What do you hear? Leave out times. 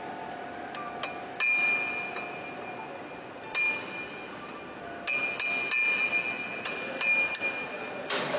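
Metal clinks and knocks, some ringing, as the steel pipe and fixture are handled.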